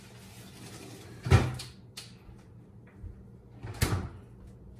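A refrigerator's vegetable drawer pulled open and pushed shut: two loud knocks about two and a half seconds apart, with lighter clatter between.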